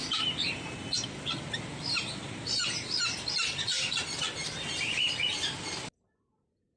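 Many small birds chirping and calling over one another, short sharp chirps following each other several times a second; the sound cuts off abruptly about six seconds in.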